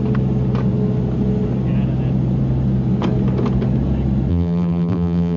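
Cat 302.7 mini excavator's diesel engine running steadily under working load. A faint hydraulic whine sounds for about a second and a half near the start, and a few sharp knocks come from the bucket and arm, the loudest just before the end.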